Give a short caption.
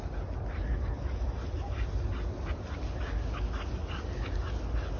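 Ducks quacking repeatedly over a steady low rumble of wind on the microphone.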